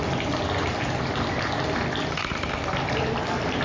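Thin hilsa fish curry (jhol) bubbling at a steady boil in a kadai, with many small pops and crackles. A brief sharp clatter comes about two and a half seconds in.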